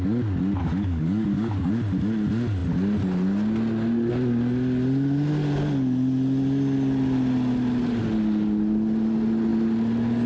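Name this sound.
snowmobile engine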